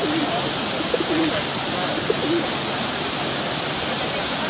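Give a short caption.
Small waterfall rushing steadily.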